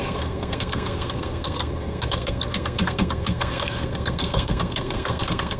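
Typing on a computer keyboard: a faint, quick, irregular run of key clicks, starting about one and a half seconds in.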